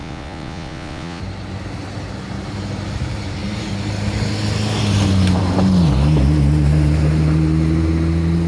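Diesel engine of a Marcopolo G7 1350 intercity coach pulling out and passing close by. It grows louder to a peak about six seconds in, where the engine note dips briefly in pitch, then runs on steadily.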